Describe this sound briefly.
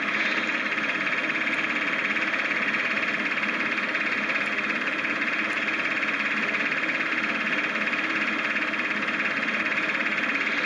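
Super 8 movie projector running.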